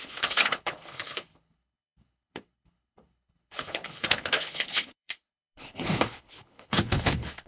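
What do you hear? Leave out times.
A cardboard shipping box being opened: packing tape slit and torn off in several short bursts.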